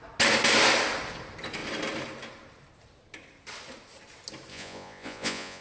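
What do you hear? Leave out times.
Aluminium stepladder being carried and handled.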